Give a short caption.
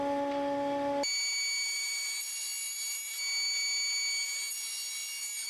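Thickness planer running with a steady high-pitched whine.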